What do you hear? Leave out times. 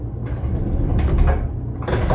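Radio-controlled R2-unit droid driving across a tile floor.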